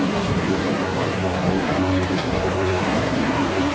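Boat engine running at a steady pitch, with water rushing and splashing along the hull as the boat moves.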